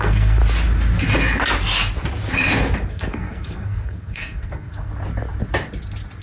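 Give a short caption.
Scattered metallic clinks and knocks of metal parts being handled: washers and screws picked up and a four-jaw chuck being fitted against the rotary table's faceplate.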